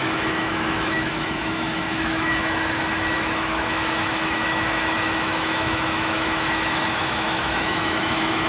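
Wet/dry shop vac running steadily, a loud rushing noise with a constant motor whine, picking up the grease and water spilled across the floor.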